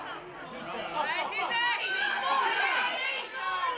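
Many high-pitched girls' voices shouting and calling out over one another, from players and spectators during a girls' football match. No single word stands out.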